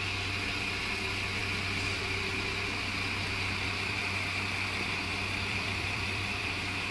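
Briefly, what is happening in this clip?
Class 172 diesel multiple unit's underfloor diesel engines running steadily at the platform.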